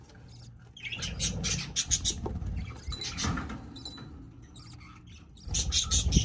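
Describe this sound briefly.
Budgerigar hen moving about in a nest box with wood-shaving bedding, making bursts of scratchy rustling with budgie squawks and chirps, broken by quieter pauses.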